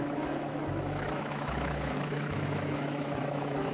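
A light helicopter hovering close by: steady rotor and engine noise with a constant hum.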